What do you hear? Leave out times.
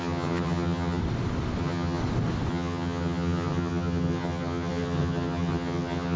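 Steady low rumble of a train running at speed, heard from inside the passenger car.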